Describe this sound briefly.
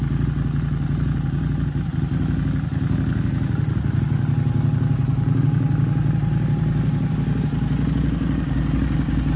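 Harley-Davidson V-Rod Muscle's 1250 cc Revolution V-twin idling steadily through an Akrapovič exhaust.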